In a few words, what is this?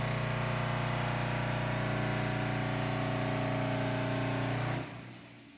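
block machine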